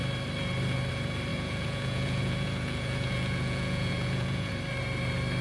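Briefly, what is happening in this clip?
Tracked 2005 Argo 6x6 running steadily while driving across snow. Its engine's rumble carries a steady whine above it.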